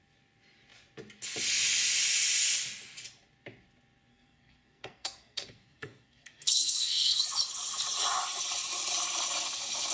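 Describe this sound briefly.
Sage Dual Boiler BES920 steam wand frothing milk in a stainless pitcher.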